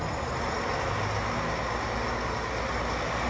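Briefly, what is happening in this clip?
KiHa 147 diesel railcar pulling into the platform and drawing alongside, its diesel engine rumbling.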